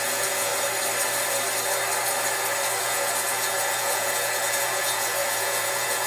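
Refrigerant coursing through the tubing of an old Borg Warner Norge refrigerator as its compressor pumps it around: a steady hiss with faint steady tones under it.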